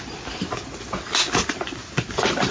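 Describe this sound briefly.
Rustling of a linen cross-stitch piece being refolded and handled together with a sheet of paper and a project bag, in a string of short, irregular rustles and crinkles.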